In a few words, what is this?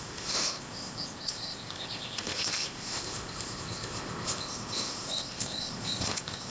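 stake hammering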